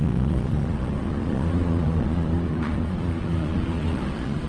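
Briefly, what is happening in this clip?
Steady low mechanical hum under a rushing hiss.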